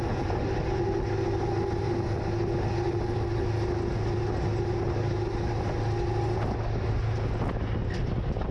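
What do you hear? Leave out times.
Steady rumble and rush of a 7.3 Powerstroke diesel pickup truck towing a load at road speed, picked up outside the truck with road and wind noise on the microphone.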